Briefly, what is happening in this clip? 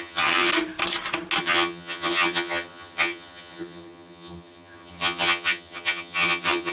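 Metal spoon scraping and clinking against an aluminium kadhai while mixing mashed spiced potato filling with chopped coriander.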